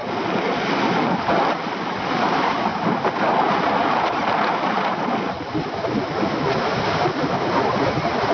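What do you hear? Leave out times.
Airflow rushing over the microphone of a paraglider's camera in flight.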